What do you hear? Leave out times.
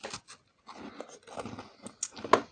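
A crunchy chocolate chip cookie being bitten and chewed.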